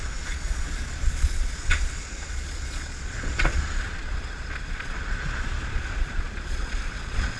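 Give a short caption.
Steady low rumble of wind and choppy sea around a small fishing boat.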